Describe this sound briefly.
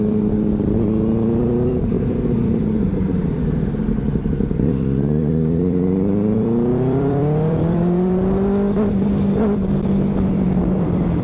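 Superbike engine heard from the rider's seat while under way, its note rising and falling again and again as the throttle is opened and closed.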